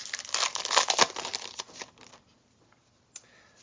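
Foil Yu-Gi-Oh booster pack wrapper being torn open and crinkled for about two seconds, then a single sharp click about three seconds in.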